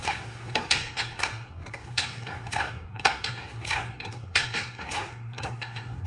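Engine hoist lifting a bare cast-iron 440 big-block on chains: a steady run of sharp metallic clicks and clinks, about two or three a second, as the hoist is worked and the chains take the weight.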